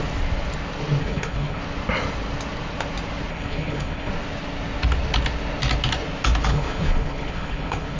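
Computer keyboard keys being typed in several short runs of clicks with pauses between.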